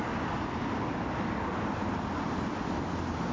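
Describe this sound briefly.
Steady road traffic noise: a continuous wash of passing cars and other vehicles with a low rumble, no single engine standing out.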